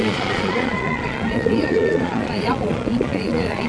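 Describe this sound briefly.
A flock of feral pigeons cooing, their overlapping calls running on throughout.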